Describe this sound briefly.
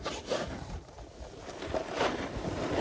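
Wind buffeting the microphone of a camera carried by a skier moving downhill, with the hiss and scrape of skis on packed snow rising and falling in uneven swells through the turns.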